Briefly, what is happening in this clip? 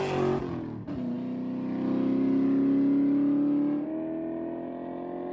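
A straight-piped 5.0L V8 with an X-pipe, no mufflers and side-exit dumps, loud and unmuffled. After a quieter stretch of clicks and knocks.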